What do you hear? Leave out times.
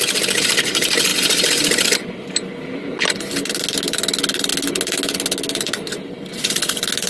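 Wire balloon whisk beating a thick mixture of coffee powder, sugar and hot water by hand in a ceramic bowl to whip it into dalgona coffee foam.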